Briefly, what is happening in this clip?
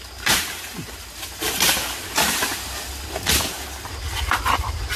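Bark being stripped from a tree trunk by hand.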